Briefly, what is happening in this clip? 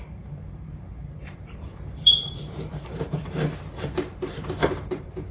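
Kitchen knife cutting a lime on a cutting board: irregular taps and scraping strokes as the blade goes through the fruit and meets the board.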